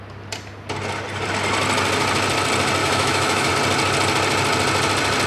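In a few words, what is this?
overlock machine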